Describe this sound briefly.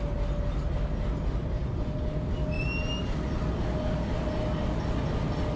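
HBU20 diesel-electric locomotive running, heard from inside its cab: a steady engine drone with a whine that drifts slightly in pitch.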